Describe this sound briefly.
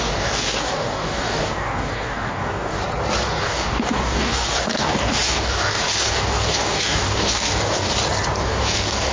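Footsteps and leaf rustling as someone walks through rows of sweet potato vines, at a steady walking pace.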